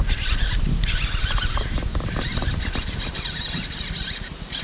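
A sharp swish and splash as the rod is swept back to set the hook on a fish, the loudest moment. Then a few seconds of irregular splashing, rustling and small clicks as the hooked fish is fought from the kayak.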